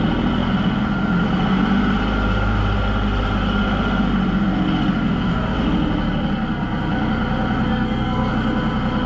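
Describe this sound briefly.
Farm tractor's diesel engine running steadily as it drives with its front loader and pallet forks.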